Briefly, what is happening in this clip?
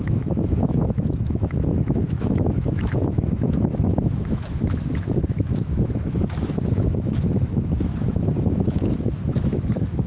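Steady wind buffeting the microphone over the sound of water against a small boat at sea.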